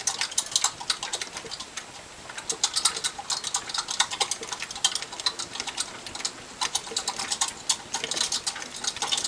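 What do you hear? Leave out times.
Plastic exercise wheel spinning as a squirrel runs in it: a dense, irregular clatter of small clicks and ticks from the squirrel's claws on the ribbed track and the wheel turning on its axle, in uneven flurries.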